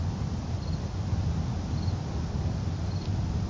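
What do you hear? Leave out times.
Outdoor ambience.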